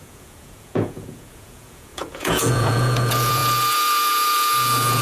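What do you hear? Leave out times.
A single click.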